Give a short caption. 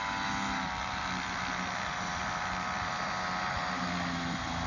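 Polini Thor 250 single-cylinder two-stroke engine of an ultralight plane running at taxi power with its propeller turning.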